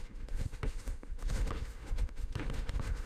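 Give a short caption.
A basketball being dribbled hard on a hardwood gym floor in quick, uneven bounces.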